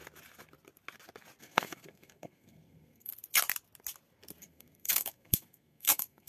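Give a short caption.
Paper savings envelopes being handled and filled with money: irregular rustling and crinkling of paper, with a few sharper clicks.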